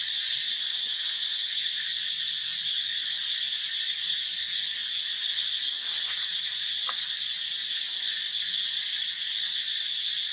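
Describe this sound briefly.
Steady insect chorus: a dense, high, even drone with no breaks or changes.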